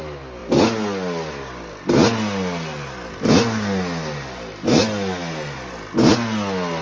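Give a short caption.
1986 Maico GM Star 250 single-cylinder two-stroke engine revved in repeated sharp throttle blips, each dying back down toward idle.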